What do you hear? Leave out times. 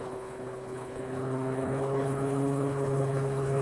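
Electric motor and propeller of a radio-controlled ParkZone Corsair F4U model plane, heard from its onboard camera, droning at a steady pitch.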